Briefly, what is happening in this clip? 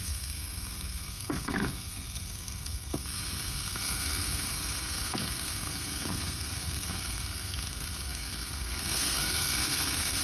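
Country-style pork ribs sizzling as they are laid on a hot charcoal grill grate to sear, with a few sharp clicks of the tongs against the grate.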